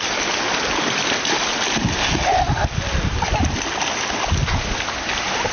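Splashing in shallow seawater as a child runs and jumps through it, heaviest in the middle of the stretch, over a steady wash of surf.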